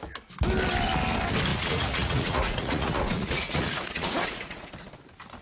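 A sudden loud crash about half a second in, then a dense clatter of breaking and shattering that fades over the next few seconds.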